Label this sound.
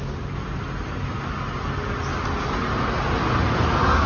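vehicle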